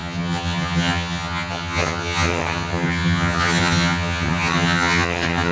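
Sea water lapping and sloshing against shoreline rocks in irregular surges, with some wind on the microphone.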